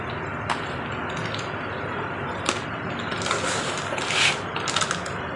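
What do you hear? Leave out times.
Cardboard box and plastic packaging handled by hand: irregular rustling and crinkling with scattered sharp clicks and taps, as the box is slid out of its plastic sleeve and its cardboard flaps are opened.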